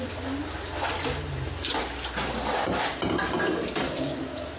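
Cooking oil heating in an aluminium wok, hissing and crackling, with a scatter of small clicks and pops.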